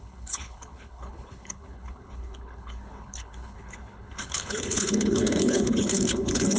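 Small crunching clicks of a roasted cricket being chewed and of a thin plastic snack bag being handled. The clicks grow denser for the last couple of seconds as the bag is crinkled, and a low, steady hum joins them.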